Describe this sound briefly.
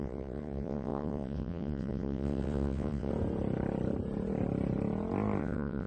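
Motorcycle engine running on the move, its pitch rising and falling with the throttle over a steady low rumble.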